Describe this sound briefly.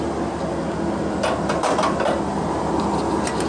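Steady street and railside background noise at a closed railway level crossing.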